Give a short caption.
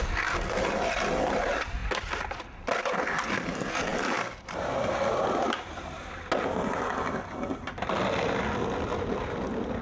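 Skateboard wheels rolling over rough concrete, broken by sharp clacks of the board popping and landing tricks. The sound cuts off and restarts abruptly several times.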